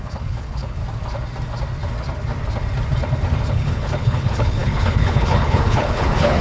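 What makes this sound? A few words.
steam train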